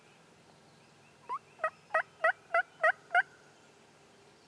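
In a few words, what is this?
wild turkey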